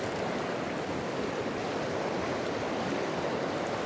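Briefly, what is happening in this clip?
A small, shallow, rocky stream flowing steadily over stones, an even rushing of water.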